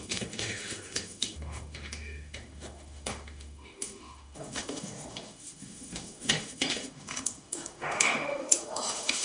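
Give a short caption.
Irregular light clicks and clinks of small metal parts against a plastic housing.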